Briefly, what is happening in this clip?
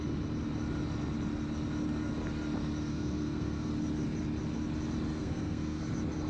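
ATV engine running under way at a fairly steady pitch.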